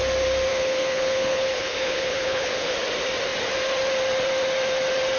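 Electric HVLP paint sprayer running steadily: the hiss of air and paint coming out of the spray gun, with a constant whine from the turbine motor.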